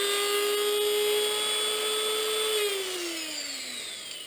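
Dremel rotary tool running free with a steady whine, its grinding bit lifted off the copper bushing, then winding down with a falling pitch from about two and a half seconds in.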